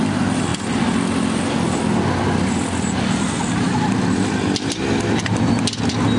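An engine running steadily with an even hum, with a few sharp metallic clicks from hand tools and drum brake parts handled about four and a half and five and a half seconds in.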